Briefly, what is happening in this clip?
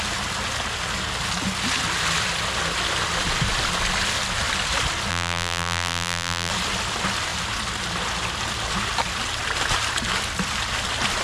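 Water gushing and splashing steadily out of a hole punched in lay-flat polyethylene irrigation pipe (polypipe), as a hose fitting is worked into the hole, over a low steady rumble.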